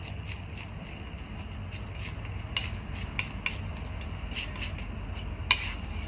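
Palette knife mixing oil paint on a palette: faint scraping with a few light clicks of the knife, the sharpest about five and a half seconds in, over a steady low hum.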